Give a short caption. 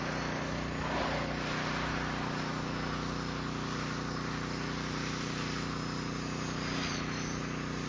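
Electric Align T-Rex 450 XL CDE RC helicopter flying at a distance: a steady hum of rotor blades and motor that holds an even pitch.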